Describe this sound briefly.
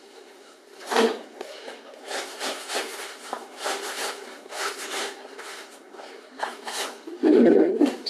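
Soapy wet clothes being scrubbed by hand against a tiled floor: irregular short, rough rubbing strokes with brief pauses.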